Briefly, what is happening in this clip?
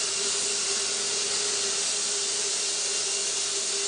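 Corded handheld electric cold fogger spraying disinfectant mist: a steady motor whine under an even, continuous hiss.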